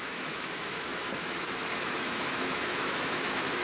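Steady hiss of room background noise that slowly grows louder, with one faint click a little over a second in.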